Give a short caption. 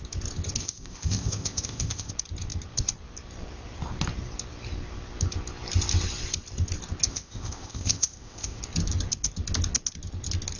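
Typing on a computer keyboard: quick runs of key clicks broken by a few brief pauses.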